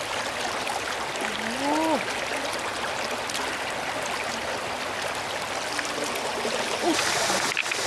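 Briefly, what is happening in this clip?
Stream water running steadily over stones.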